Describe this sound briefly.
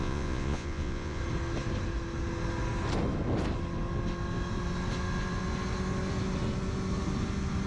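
Kawasaki ZX6R inline-four engine running at a steady cruise over a continuous rush of riding noise, its note creeping slowly higher.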